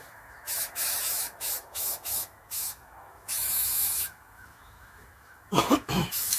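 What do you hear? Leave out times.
Aerosol spray paint can sprayed in many short hissing bursts with pauses between them, giving the engine's clamshell motor mount plates another coat.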